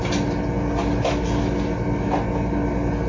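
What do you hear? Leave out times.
Objects handled on a tabletop.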